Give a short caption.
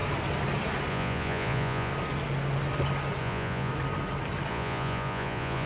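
Small motorboat's engine running steadily under way, a constant low drone over the even hiss of water along the hull.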